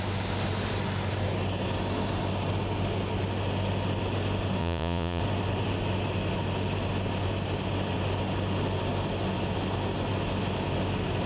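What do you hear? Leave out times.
A Cessna's single piston engine and propeller droning steadily, heard inside the cockpit with rushing air, the engine note shifting slightly a few times.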